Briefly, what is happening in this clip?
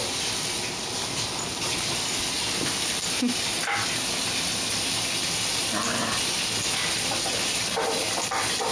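An Italian Greyhound and a Bengal cat play-fighting on carpet: scattered short animal noises and scuffles, with a few brief calls, over a steady hiss.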